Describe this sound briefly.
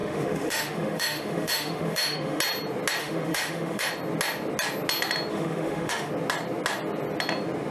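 Hand hammer striking a red-hot 5160 leaf-spring steel Bowie blade on an anvil.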